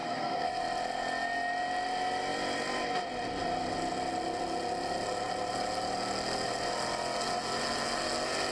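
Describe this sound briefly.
Open-wheel race car's engine running hard on track, heard from on board, its note rising and falling repeatedly as the car accelerates and slows through the corners, over a steady whine.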